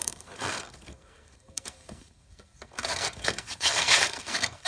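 Nylon zip ties being pulled through their ratchets to stitch a cracked plastic bumper cover back together, each pull a short zipping rasp. A couple of single rasps early give way, about three seconds in, to a louder run of quick rasps and clicks.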